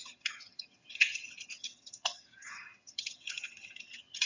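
Hard-boiled eggshell cracking and peeling off under the fingers: faint, scattered crackles and small clicks.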